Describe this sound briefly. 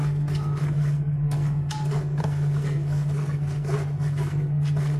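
Onion paste, whole spices and ginger-garlic paste frying in oil in a pan (bhunao for chole masala), stirred with a spoon that clicks and scrapes against the pan. A steady low hum runs underneath.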